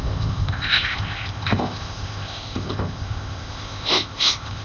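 Fishing boat's motor running with a steady low hum, with water sloshing against the hull and wind on the microphone.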